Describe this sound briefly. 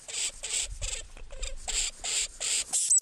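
Lemming calling.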